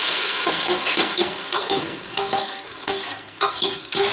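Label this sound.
frying food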